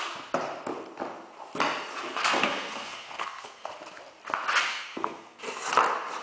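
Cardboard box scraping and rustling as a hard plastic tool case is slid out of it and the box is handled, with a few sharp knocks and clicks. The loudest scrape comes right at the start, with more scrapes and knocks every second or two after.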